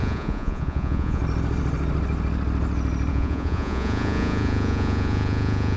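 Ducati Monster's V-twin engine running at low speed in traffic; the revs rise and drop briefly at the start, then climb again about three and a half seconds in and hold steady.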